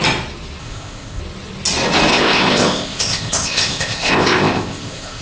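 A short clatter, then vegetables hitting a hot wok and sizzling loudly for about three seconds, with a metal spatula scraping and knocking against the pan.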